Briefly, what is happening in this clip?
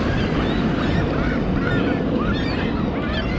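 Lake Michigan waves washing on the beach with wind buffeting the microphone, a steady rushing noise.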